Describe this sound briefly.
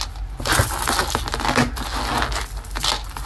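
Strands of small glass seed beads rustling and clicking against each other as a multi-strand necklace is handled and untangled, with a few sharper clicks.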